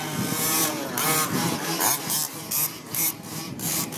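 Small two-stroke engines of gas-powered Baja RC cars buzzing and revving up and down as the cars race.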